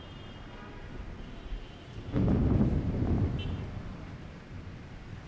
Soundscapes > Urban
Traffic and loud thunderclap in Manila. I made this recording from the side of the Mall of Asia, located in Manila, Philippines. One can hear traffic in a wide wet street, and a loud thunderclap on the left at #0:05. Recorded in August 2025 with a Zoom H5studio (built-in XY microphones). Fade in/out applied in Audacity.